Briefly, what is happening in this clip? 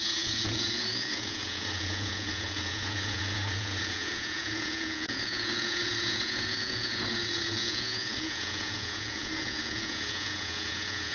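Racing jet boat's General Electric helicopter gas-turbine engine running at speed: a loud, steady turbine whine whose pitch wavers gently up and down as the throttle changes, over a steady rushing noise.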